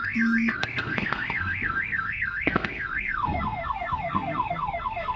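Car alarm siren sounding: a fast warbling tone, about three rises and falls a second, switching a little over three seconds in to a quick run of falling whoops, about four a second.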